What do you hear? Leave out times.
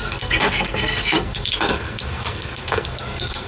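Irregular light clicks and short metallic clinks from a metal paniyaram (appe) pan as oil is spread in its cups.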